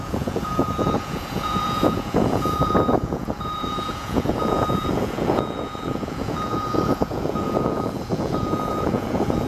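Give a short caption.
An Airbus A320-family airliner rolling out on the runway just after touchdown, its jet engines making a loud, even rush.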